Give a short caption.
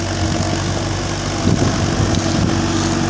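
Landini Super 8865 tractor's diesel engine running steadily under load while it pulls a disc plough.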